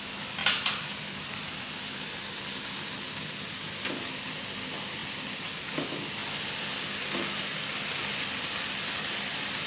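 Ground chili paste sizzling in a nonstick frying pan, its water cooked off, with no oil in the pan. A few short knocks about half a second in and then through the second half as the spatula stirs and eggplant pieces are set into the pan, and the sizzle grows a little louder.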